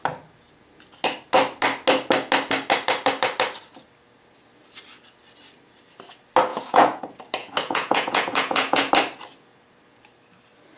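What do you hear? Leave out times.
DeWalt cordless drill driving screws into a wooden block: short runs of motor whirring, one winding up in pitch, and three stretches of rapid, even clicking as the screws drive home.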